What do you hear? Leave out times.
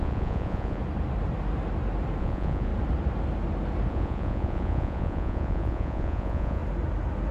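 Steady low rumble of a pusher tug's diesel engines as the tug and its barge pass close by, even in level throughout.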